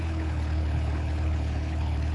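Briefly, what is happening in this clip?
Kawasaki Ninja H2 SX SE+ supercharged inline-four engine idling steadily.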